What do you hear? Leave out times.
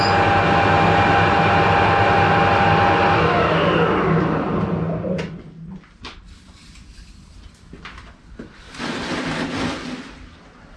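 Geared-head metal lathe running with a steady gear whine.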